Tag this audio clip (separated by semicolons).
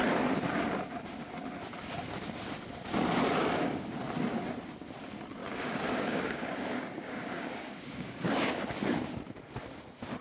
loop; winter-sport; winter; snowboard; gliding; glide; sliding; snow; field-recording; slide; ice